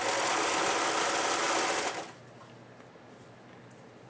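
A Baby Lock Imagine serger running at speed for about two seconds as it stitches a pair of patchwork squares, sewing the seam and finishing the edge in one pass, then stopping.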